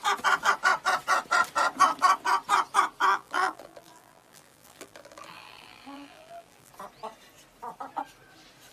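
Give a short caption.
Giriraja hens clucking in several runs of rapid, repeated clucks.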